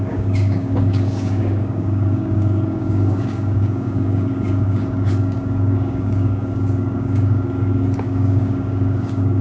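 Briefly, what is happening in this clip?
Steady low hum of processing-room machinery, pulsing slightly, with a few faint clicks over it.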